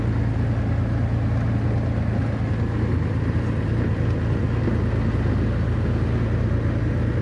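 Steady low engine hum and road noise inside a moving vehicle's cab while driving at speed.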